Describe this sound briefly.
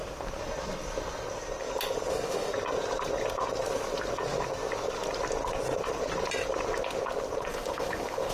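A pot of brown lentils simmering with a steady bubbling. A metal ladle stirs through it, clinking and scraping against the stainless-steel pot.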